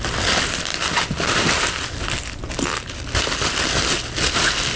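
Plastic bubble wrap crinkling and rustling in irregular bursts as it is cut open with scissors and pulled apart by hand.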